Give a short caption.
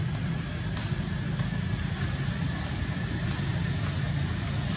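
Steady low rumble with no breaks or changes.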